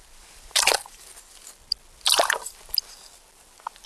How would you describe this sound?
Sound effects > Other
Crushing small pools of ice 2
Stomping on small pools of ice in the winter in northern Sweden.
winter, frost, cold, snow, ice, crushing